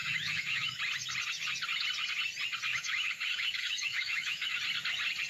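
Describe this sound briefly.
Dense, steady chorus of high-pitched chirping from tropical forest wildlife, with no single call standing out.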